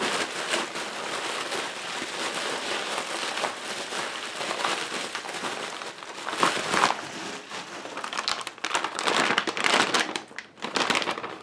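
Pink bubble wrap crinkling and crackling as it is handled and unwrapped by hand, with louder, sharper crackles about six and a half seconds in and again a couple of seconds later.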